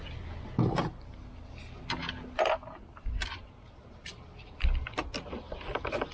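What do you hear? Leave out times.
Scattered clicks, knocks and short scrapes of hand work in a car engine bay: plastic fuse-box and battery-box parts being pressed into place and a wrench clinking on metal.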